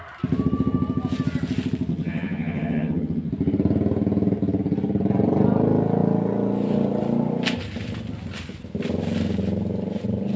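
Motorcycle engine running close by. It starts abruptly about half a second in as a loud, steady pulsing and drops off briefly near the end before picking up again.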